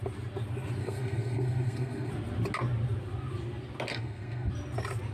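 Small clicks and knocks as the pulsator of an LG fully automatic washing machine is unscrewed and worked loose by hand, with two sharper knocks in the middle, over a steady low hum.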